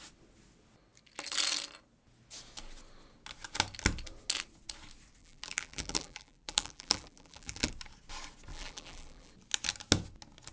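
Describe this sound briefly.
LEGO 1×4 plates clicking and clattering as they are handled and pressed together, a string of irregular sharp snaps of varying loudness.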